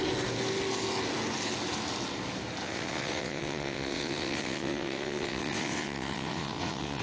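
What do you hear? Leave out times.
A field of vintage stock cars, V8s and inline-sixes, running laps on a short oval. Several engines are heard at once, their pitch rising and falling as the cars accelerate, lift and pass.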